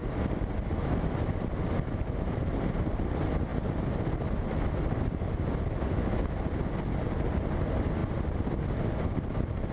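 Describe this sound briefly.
Phoenix bass boat running across open water at speed: a steady, loud rush of wind on the microphone mixed with the outboard motor and the hull on the chop.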